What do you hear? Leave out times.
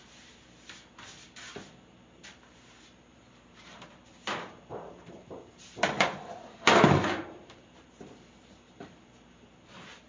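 Pastry brush strokes and light taps on a metal baking sheet as it is greased, a run of small scratchy clicks.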